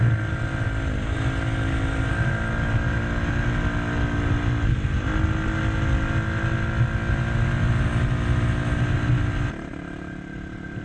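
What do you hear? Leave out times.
Kawasaki dirt bike engine under way, its pitch climbing and stepping down again with gear changes, over wind rumble on the microphone.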